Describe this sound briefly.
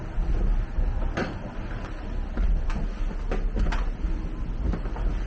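Footsteps and creaks on the wooden plank floor of a 1928 partly wooden railcar.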